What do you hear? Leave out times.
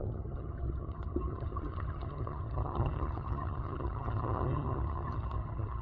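Underwater ambience picked up by a submerged camera.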